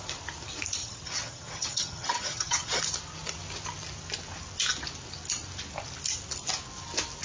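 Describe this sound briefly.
A person chewing and biting food with the mouth, many irregular wet smacks and sharp clicks.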